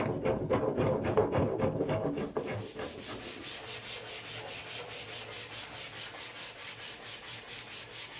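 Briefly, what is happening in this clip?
Wooden axe handle being shaped by hand: quick, uneven scraping strokes of a hand tool along the wood.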